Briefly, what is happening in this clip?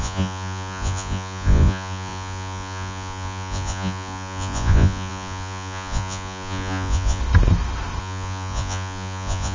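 Computer keyboard and mouse clicks.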